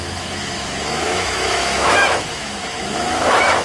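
Car engine revving up and down, with two louder rushing surges, one about two seconds in and one near the end. The car is stuck and is being driven to get it moving.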